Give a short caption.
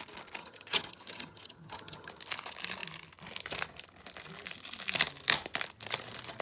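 Plastic shrink-wrap crinkling and tearing as it is peeled off a DVD case, an irregular run of sharp crackles with a few louder snaps.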